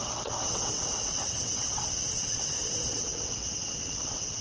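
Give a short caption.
Steady, high-pitched chorus of insects.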